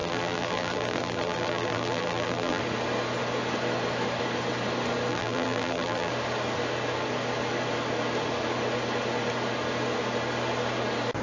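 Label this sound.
hum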